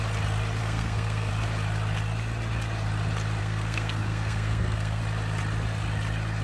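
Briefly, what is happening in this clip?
Kubota tractor's diesel engine running steadily under load as it harrows a flooded rice paddy on steel cage wheels, growing fainter as it moves away.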